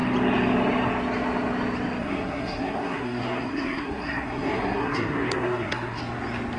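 Steady low engine drone with an even hum, and a few short high chirps over it.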